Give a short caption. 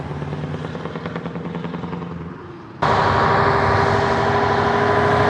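Heavy truck diesel engines running loud as the trucks drive past.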